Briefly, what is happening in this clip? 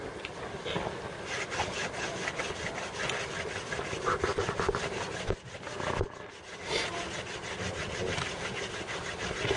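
Wood rubbing against wood in repeated strokes as a hand-worked friction fire set is driven to make an ember.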